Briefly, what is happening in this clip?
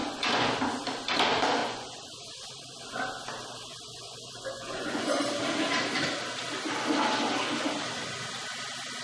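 Sewer inspection camera push cable being fed by hand into a drain line.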